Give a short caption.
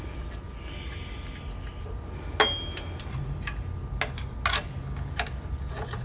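Screwdriver prying at the small spring-steel hold-down clips on the brake shoe pins of a Ford 4000 tractor's drum brake: irregular metal clicks and taps.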